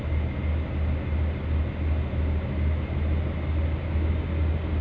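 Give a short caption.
Tugboat's diesel engines running, heard from inside the wheelhouse: a steady, loud low drone with a regular throb.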